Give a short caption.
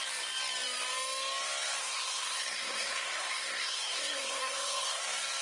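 Align T-Rex 700 radio-controlled helicopter flying 3D aerobatics, a loud machine whine that keeps rising and falling in pitch as it throws the model through its manoeuvres.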